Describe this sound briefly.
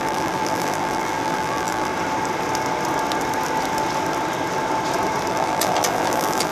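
Mushrooms and garlic sizzling and crackling steadily on a perforated Korean BBQ tabletop grill, with a couple of sharp clicks of metal tongs against the grill.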